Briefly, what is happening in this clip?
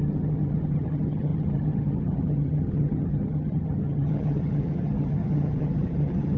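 Truck engine running steadily at cruising speed, heard from inside the cab, with road noise.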